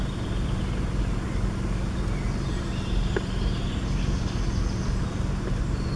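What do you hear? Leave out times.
Steady low rumble of wind buffeting the camera's microphone in a beech forest, with faint bird calls now and then high above it.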